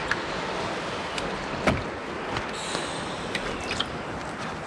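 Water rushing and slapping against the hull of an Artemis sailing canoe under way on a choppy sea, with several short knocks of waves against the hull, the sharpest about two seconds in.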